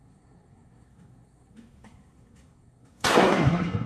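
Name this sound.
shotgun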